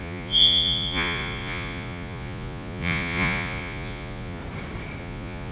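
Court shoes squeaking and scuffing on a hardwood squash court floor: one sharp high squeak lasting about half a second, about half a second in, followed by a softer knock and, around two and a half seconds in, a couple of soft thuds of footsteps.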